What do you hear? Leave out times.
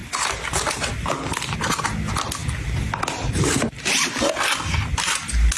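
Dense clicks, taps and scrapes of plastic cosmetic compacts and bottles being handled and packed into fabric makeup bags.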